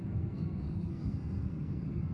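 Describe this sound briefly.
Steady low rumble inside the cabin of a Boeing 747 in flight: jet engine and airflow noise, even and unbroken.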